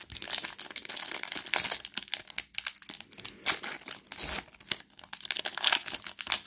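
Foil Pokémon trading-card booster pack wrapper being torn open and crinkled by hand: a dense, irregular run of sharp crackles and rips.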